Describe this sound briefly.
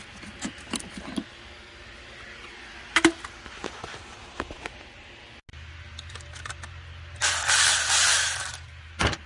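Cordless electric ratchet whirring in three short bursts as it turns bolts and a hose-clamp screw, with metallic clicks and clinks of tools and parts between the bursts.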